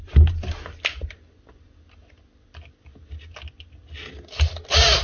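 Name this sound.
impact driver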